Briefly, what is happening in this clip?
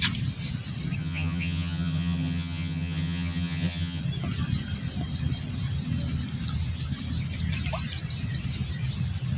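Swamp insects giving a steady high-pitched drone.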